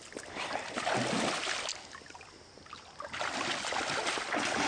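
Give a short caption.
A hooked king salmon splashing and thrashing at the river surface while it is played on a rod.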